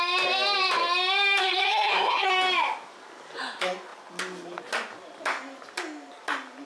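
A high, wavering voice for about three seconds, then a steady run of hand claps, about two a second, with faint voice sounds between them.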